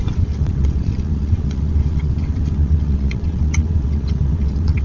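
A man chewing a mouthful of pizza with his mouth closed, with soft irregular mouth clicks, over a steady low rumble in the car's cabin.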